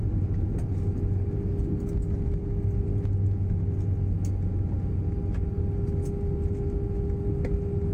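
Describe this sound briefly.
Airbus A320 cabin noise on the ground after landing: a loud, steady low rumble of the jet engines and the rolling aircraft.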